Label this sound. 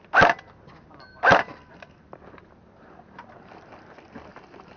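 crack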